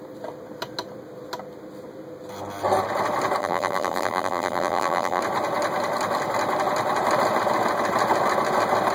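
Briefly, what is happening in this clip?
Janome Super Automatic 348 electric sewing machine stitching through folded layers of fabric.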